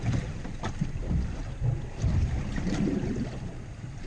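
Wind buffeting the microphone over the sea around a small fishing boat, with water sloshing at the hull, uneven in loudness.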